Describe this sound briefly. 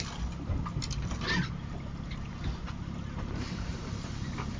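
Honda outboard motor running steadily at trolling speed, a low even drone with water and hull noise. A few sharp clicks and knocks cut in now and then.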